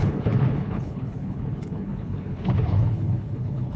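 Aerial fireworks shells bursting with deep booms, one right at the start and another about two and a half seconds in, over continuous low rumbling.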